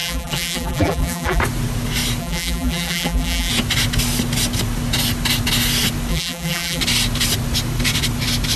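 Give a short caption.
Flat watercolour brush stroking and dabbing wet paint across paper, a quick run of short scratchy swishes over a steady low hum.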